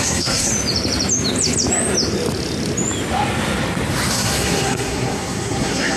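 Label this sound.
bird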